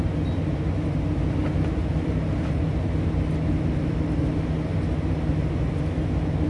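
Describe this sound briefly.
Steady drone of rooftop exhaust fans and HVAC units running, a constant low hum.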